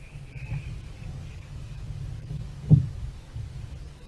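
Low rumbling background noise with one dull thump about three seconds in.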